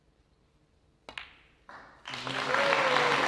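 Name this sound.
applause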